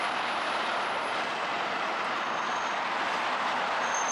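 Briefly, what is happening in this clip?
Heavy vehicles rolling past.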